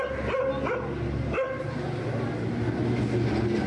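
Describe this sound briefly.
A dog barking and yelping in short, high calls over a steady low hum.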